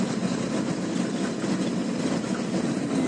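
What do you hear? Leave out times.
Steady engine and road noise of a truck driving on a highway, heard from inside the cab.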